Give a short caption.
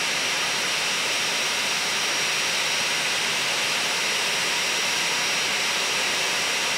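Boeing 737-300's CFM56-3 turbofan engines running at idle, a steady loud hiss with a high whine.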